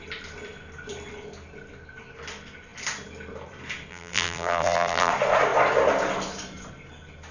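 Water splashing and dripping during a hair wash, with scattered small clicks and knocks, and a longer, louder splash about four and a half seconds in that lasts around two seconds.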